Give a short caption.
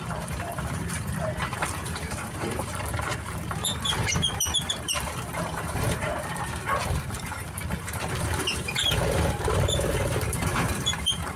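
A mixed flock of lovebirds, Fischer's and masked, giving short, sharp, high-pitched chirps in irregular scattered bursts, with occasional wing flutters.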